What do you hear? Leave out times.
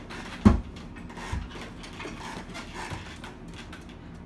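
A woman's footsteps and the rustle of clothes and a shoulder bag as she sits down on a wooden chair.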